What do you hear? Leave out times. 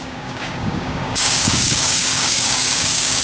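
Compressed-air gravity-feed paint spray gun spraying car paint.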